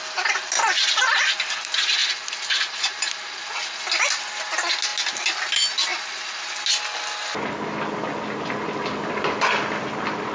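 Metal serving utensils clinking and scraping against pots, pans and a plate while biscuits are plated and thick gravy is ladled over them. There is a run of short clinks and scrapes, the sharpest about five and a half seconds in, then only a few.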